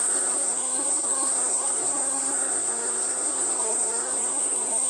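Steady high-pitched drone of insects over a constant rushing background noise, with one faint knock about one and a half seconds in.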